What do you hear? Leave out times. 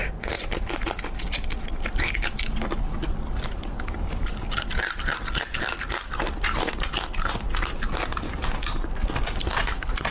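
Close-miked chewing of raw marinated small crabs eaten shell and all: the shells crack and crunch in quick, irregular clicks.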